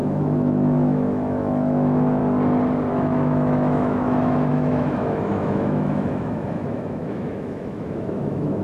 Roma, Basilica Santa Maria sopra Minerva, WLD
Roma, Basilica Sanctae Mariae supra Minervam. Roma, Basilica of Saint Mary Above Minerva. WLD - world listening day